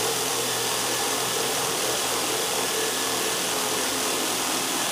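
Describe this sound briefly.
Corded electric drill driving a reciprocating saw attachment, its blade cutting through 19 mm plywood. After a few light knocks.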